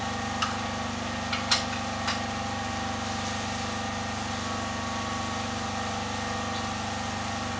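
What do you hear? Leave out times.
A backup power generator's engine running steadily in the background, a constant unchanging drone.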